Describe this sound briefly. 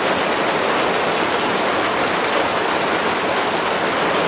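Steady rain falling, an even hiss with the patter of individual drops striking leaves and surfaces.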